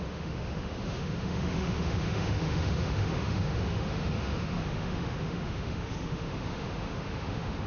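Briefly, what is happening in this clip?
Steady outdoor traffic noise.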